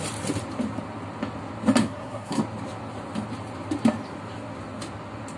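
Plastic blender lid being pressed and fitted onto the clear plastic jar: a few sharp plastic knocks and clicks, the loudest about one and a half and three and a half seconds in, with crinkling of plastic wrapping between them.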